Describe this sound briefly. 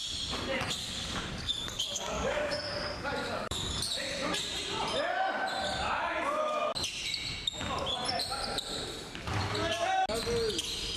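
Live basketball game sound in a gym. The ball bounces on the hardwood and sneakers squeak.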